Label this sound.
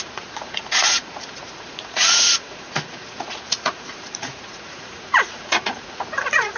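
cordless drill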